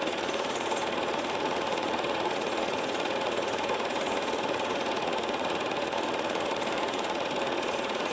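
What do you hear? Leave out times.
Film projector running: a steady mechanical whirr with a fast, fine clatter and two constant hum tones, unchanging in level.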